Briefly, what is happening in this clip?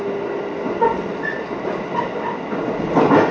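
Interior of an electric commuter train running along the line: a steady rumble of wheels on rail, with faint short squeaks from the wheels.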